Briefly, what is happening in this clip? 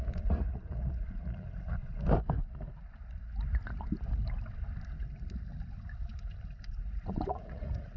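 Muffled water sloshing and gurgling heard through a chest-mounted GoPro while snorkeling underwater, with many scattered sharp clicks and knocks.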